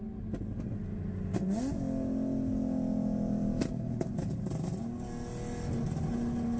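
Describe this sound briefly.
Infiniti G35's 3.5-litre V6 engine run hard at high revs for a long stretch. Its pitch holds mostly steady.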